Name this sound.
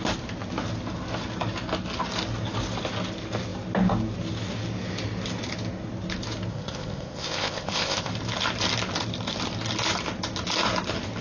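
card pack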